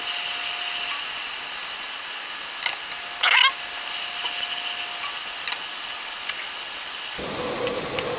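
Mostly quiet, with a few faint clicks and one brief, louder scrape about three seconds in, from a silicone spatula stirring hot sugar syrup in a cooking pot.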